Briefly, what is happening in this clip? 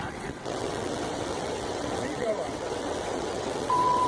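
Turbulent orange acid mine drainage from the Gold King Mine spill rushing down the creek channel, a steady heavy roar of water mixed with wind on a phone microphone.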